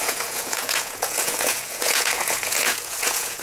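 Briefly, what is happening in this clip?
Plastic postal mailer bag being slit open with a utility knife and torn apart by hand.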